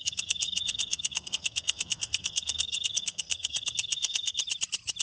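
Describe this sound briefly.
Walang kecek katydid (bush cricket) stridulating.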